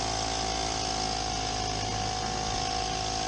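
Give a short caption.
Vintage Elgin two-stroke outboard motor running at speed at a steady pitch, pushing a small boat. A high hiss comes and goes over the engine.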